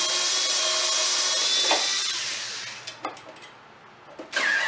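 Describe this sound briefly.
Cordless drill-driver backing out the muffler bolts on a Stihl BR420 blower.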